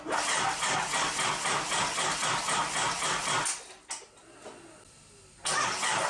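Nissan ZD30 3.0-litre four-cylinder diesel being cranked by its starter, an even chugging of about four compression strokes a second for about four seconds without firing. After a two-second pause the cranking starts again near the end.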